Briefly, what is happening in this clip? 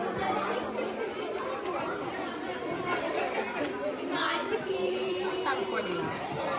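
Crowd chatter: many voices talking at once in a large gym.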